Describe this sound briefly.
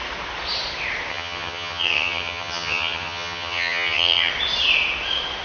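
Tropical forest birds calling over one another, many short down-slurred whistles overlapping above a steady background hiss.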